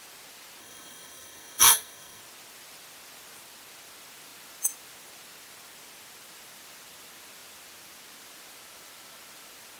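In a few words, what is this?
bat detector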